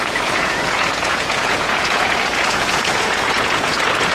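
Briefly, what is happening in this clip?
Gravel crunching under pushchair wheels and footsteps on a dirt-and-gravel track, a crackle that grows louder as they come closer, with faint bird chirps.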